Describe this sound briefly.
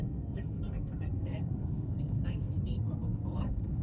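Steady low road and engine rumble inside the cabin of a moving car.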